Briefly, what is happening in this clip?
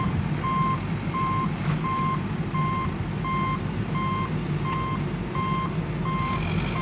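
Truck reversing alarm beeping at a steady, even rate over a continuous low engine rumble.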